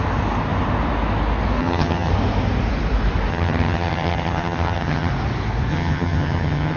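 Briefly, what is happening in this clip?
Road traffic passing with wind on the microphone, a dense low rumble and hiss.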